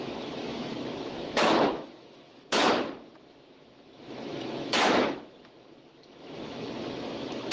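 Four single 9mm pistol shots from an Arex Rex Alpha, fired at an uneven pace with one to three seconds between them, each a sharp crack that rings briefly off the concrete walls of an indoor range.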